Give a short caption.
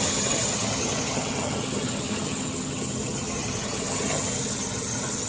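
Diesel engine of a JCB tracked excavator running steadily as it works a gravel pile, with a steady high hiss over the engine hum.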